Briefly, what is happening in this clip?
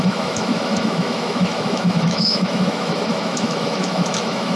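Small irregular plastic clicks and scraping as a screwdriver pries at a Kyocera M5526 developer cartridge, with a few sharper snaps among them. The part comes away stiffly because hardened toner is lodged inside.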